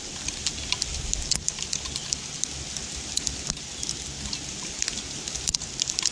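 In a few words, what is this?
precipitation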